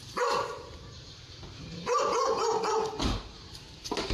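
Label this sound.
dog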